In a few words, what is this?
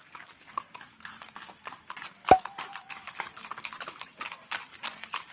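horse hooves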